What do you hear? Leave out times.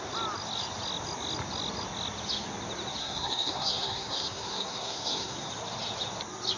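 Insects chirping.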